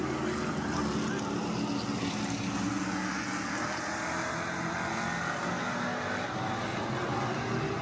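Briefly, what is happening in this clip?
A pack of Modified race cars running flat out on a paved oval, their engines gliding up and down in pitch through the corners.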